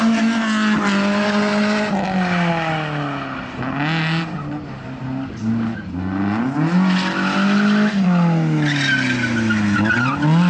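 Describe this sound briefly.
Car drifting with tyres squealing, its engine held at high revs for long stretches, dropping off and climbing back up several times.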